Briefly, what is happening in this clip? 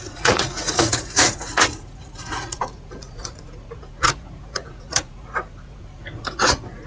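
Scattered sharp clicks and light clatter of small phone parts being handled, pressed into place and set down on a workbench during reassembly.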